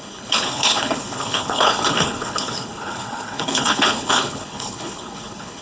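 Steel sockets clinking against each other as hands sort through a toolbox socket tray, in three short bunches of light clicks.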